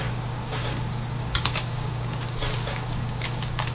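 Typing on a computer keyboard: keystrokes clicking in short, irregular runs, with a steady low hum underneath.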